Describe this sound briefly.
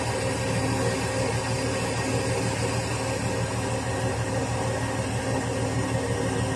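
Lifting crane's diesel engine running steadily as it holds the suspended crusher body, a low even drone under a steady hiss.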